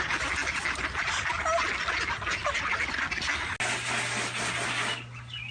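Mallard ducks quacking, many overlapping calls from a crowding flock. About four seconds in this gives way to a soft wash of water, then faint high peeps from ducklings.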